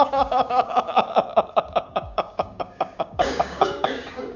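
Hearty male laughter: a long run of quick, rhythmic 'ha' pulses, about five a second, that dwindles after about three seconds into a breathy, wheezing exhale near the end.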